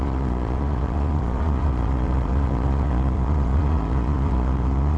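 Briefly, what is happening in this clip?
Paramotor engine and propeller running steadily in flight.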